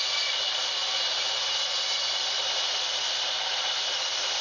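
Sawmill band saw running and cutting through timber as planks are fed through the blade: a loud, continuous rushing noise with a steady high tone.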